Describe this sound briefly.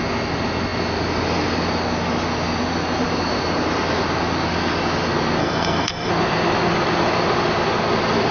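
Steady background hum and hiss.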